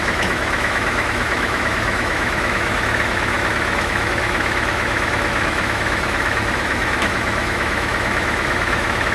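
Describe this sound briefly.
Band sawmill running steadily, a continuous machine hum with a steady higher-pitched tone above it.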